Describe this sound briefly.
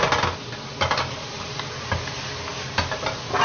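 Shrimp, green pepper, carrot and onion sizzling steadily in a hot pan as they are stir-fried with their seasoning.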